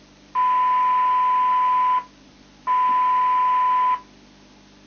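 Signal generator's steady 1 kHz test tone, received and played through the Cobra UK75ST CB radio's speaker. It cuts in twice for about a second and a half each and starts again at the end, as the squelch preset is turned and the squelch opens and closes around the signal.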